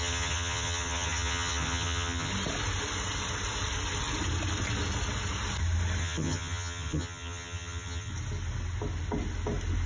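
Blended shallot, garlic and ripe pineapple spice paste sizzling in hot oil in a frying pan, the sizzle slowly dying down. From about six and a half seconds in, a few light knocks and scrapes of the spatula against the pan as the paste is stirred.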